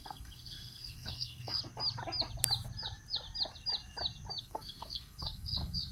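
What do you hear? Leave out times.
A brood of chicks peeping rapidly and continuously in high chirps, with the mother hen's soft, quick clucking mixed in through the first two-thirds.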